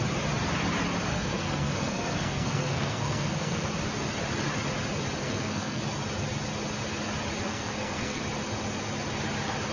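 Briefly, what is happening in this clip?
Electrolux EWF85761 front-loading washing machine running, a steady motor hum and whir as the drum turns with water and laundry inside.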